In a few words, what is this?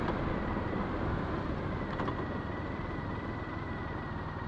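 motorcycle engine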